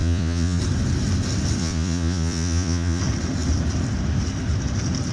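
Steady low vehicle rumble with no distinct events: road noise of a car moving alongside a passing double-stack intermodal freight train.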